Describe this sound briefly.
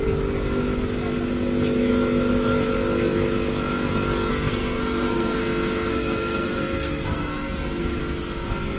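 An engine runs steadily, humming with a slightly wavering pitch and swelling at times, along with a few light footsteps on concrete.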